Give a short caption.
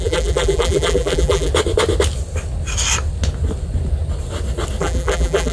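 A silver earring rubbed back and forth on a black touchstone: a rapid, even run of faint scratching strokes, laying down a streak of metal for an acid test.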